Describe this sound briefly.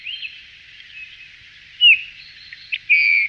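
Small songbirds calling.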